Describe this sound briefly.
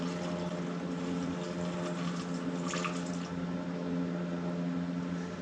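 Fuel oil from an oil-burner filter canister being poured through a plastic funnel into a plastic bottle, with a few light knocks, over a steady machine hum.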